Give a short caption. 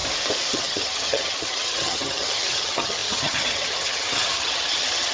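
Curry base of onion, tomato and spices sizzling steadily in a steel pot.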